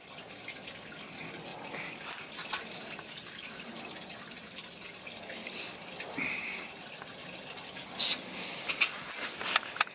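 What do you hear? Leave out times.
Puppies playing, giving many short yaps and whines.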